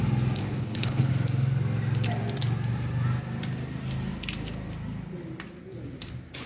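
Rose-ringed parakeet cracking and nibbling a peanut shell with its beak: a scatter of sharp, crisp clicks and crunches. A low steady hum underneath fades out about halfway through.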